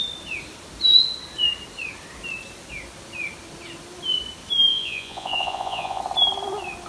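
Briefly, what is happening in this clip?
Nightingale wren singing.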